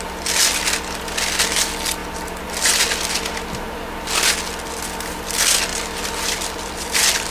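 A stylus scratching over tracing paper in short strokes, about one a second, transferring a pattern, with the paper rustling as it is handled.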